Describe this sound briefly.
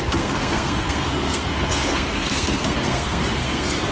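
Semi-automatic French power plug riveting machine (WL-880) running: many sharp clicks and clacks from its pneumatic cylinders and tooling over a steady machine din.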